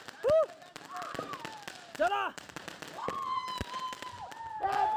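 Fireworks crackling with many sharp pops while sparks shower down, with two short shouts from the people around. From about three and a half seconds in, a long whistling tone sounds and slowly falls in pitch.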